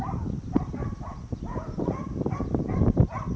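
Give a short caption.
Several dogs barking over and over, many short barks overlapping.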